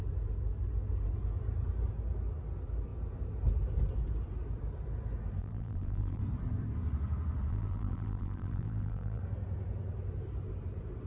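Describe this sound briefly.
Cab interior noise of a Volvo semi truck cruising at highway speed: a steady low rumble of the diesel engine and tyres on the road.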